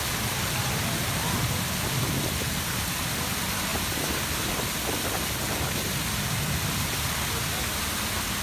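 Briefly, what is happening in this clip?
Grand Cascade fountains: the tall Samson jet and many smaller jets and cascades splashing into the pool, a steady rushing hiss of falling water.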